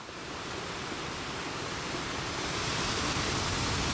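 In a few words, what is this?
ocean waves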